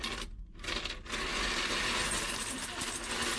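Coins pouring from a vending machine's metal coin box into a plastic bag: two short clattering bursts at first, then a steady jingling stream of coins for about three seconds.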